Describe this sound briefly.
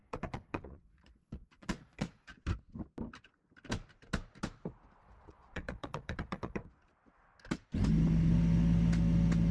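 Knocks, taps and scraping of hand work on wood and building materials, coming in uneven clusters.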